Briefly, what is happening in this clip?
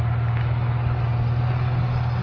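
A vehicle engine running steadily, a constant low hum.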